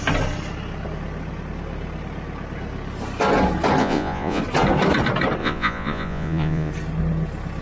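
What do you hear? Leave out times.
Caterpillar backhoe loader's diesel engine running steadily, swelling briefly several times as the arm works.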